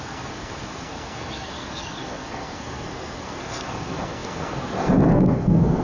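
Thunder: a low rumble builds and breaks into a loud clap about five seconds in, then fades over about a second. Under it runs a steady hiss of storm wind.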